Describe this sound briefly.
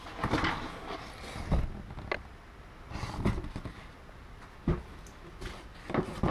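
Hard plastic toy playset pieces, base trays and flat track tiles, being handled, set down and stacked: irregular clacks, knocks and scraping.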